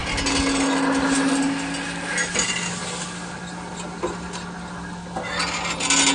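Century-old rod-line oil well pump linkage: rusty iron pull rods and a bell crank rocking back and forth, with a long steady squeak on the stroke about half a second in and again near the end, and light metallic clinks between. A steady low hum runs underneath.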